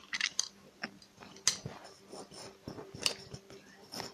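Scattered clicks, crinkles and rustles of something being worked open with one hand, with a sharper click about one and a half seconds in and another a little past three seconds, over a faint steady hum.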